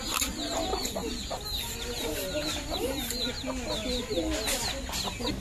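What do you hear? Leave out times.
Chickens clucking throughout, with small birds chirping high in the background.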